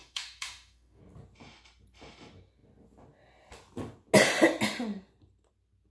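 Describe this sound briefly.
A woman coughing and clearing her throat.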